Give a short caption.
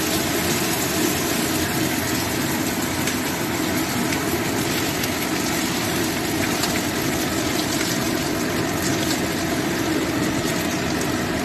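Chicken pieces in a cornflour and egg-white batter deep-frying in hot oil in a steel wok: a steady, dense sizzle.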